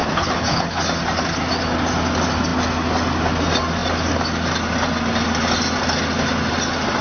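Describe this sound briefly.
Komatsu Avance crawler excavator's diesel engine running as the machine travels on its steel tracks, the track plates clanking and rattling.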